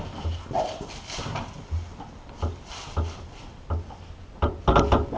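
Hands pushing and twisting a plastic air filter housing cover on a skid steer engine, trying to seat it over a new filter whose stiff rubber seal keeps pushing it back out. It makes irregular knocks, rubbing and scraping, with a cluster of louder clacks about four and a half seconds in.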